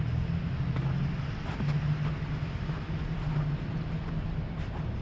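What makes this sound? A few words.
footsteps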